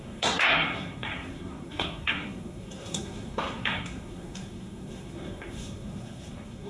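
A pool cue striking the cue ball on a Chinese eight-ball table, then a string of sharp clicks as the balls collide and knock. The loudest click is about half a second in; smaller ones follow over the next few seconds.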